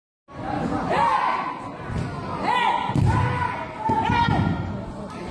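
Hapkido sparring on a mat: loud shouts ring out, and a body lands on the mat with a heavy thud about two and a half seconds in as one practitioner is thrown down.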